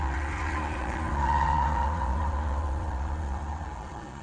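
Bridgeport VMC 1000/20 CNC mill cutting into a metal plate: a steady low spindle hum under a higher cutting whine that swells about one and a half seconds in. The sound eases off near the end.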